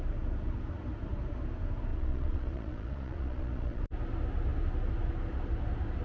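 Passenger ferry Mermaid II underway: a steady low drone of its engines with a hiss over it. The sound cuts out for an instant about halfway through.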